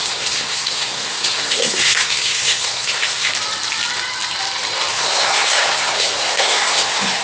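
Water jetting from a garden hose and pattering across the glass faces of solar panels: a steady spray hiss with scattered splashes.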